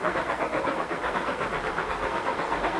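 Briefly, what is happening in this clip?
Dapol 7mm O gauge Terrier model locomotive running under power with a freight train: a steady whirr from its motor and gears over fast clicking of the wheels on the track, swelling and fading gently in loudness.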